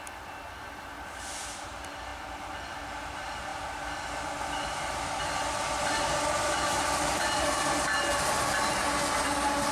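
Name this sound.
freight train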